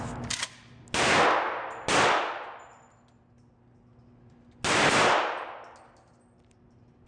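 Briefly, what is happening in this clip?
Pistol shots fired one after another in an indoor shooting range: about eighteen irregularly spaced shots, sometimes two or three in quick succession, each with a long echoing ring-off.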